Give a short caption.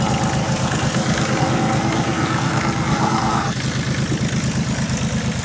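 Volvo Penta D1-20F three-cylinder marine diesel started from a remote start button.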